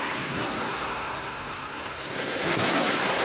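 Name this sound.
ocean waves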